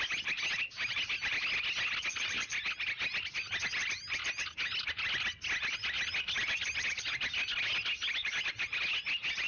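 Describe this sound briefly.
Lure recording of trucukan (yellow-vented bulbuls) calling: a dense, nonstop chatter of many overlapping high calls, played very loud.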